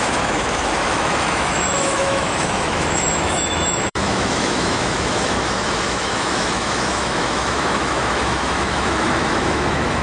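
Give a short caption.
Steady city street traffic noise, with buses and cars running.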